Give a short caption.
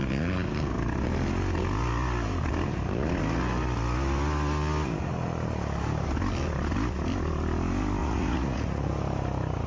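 Racing ATV engine under constant throttle changes, its pitch rising and falling again and again as the quad accelerates and slows through the turns of a rough dirt trail.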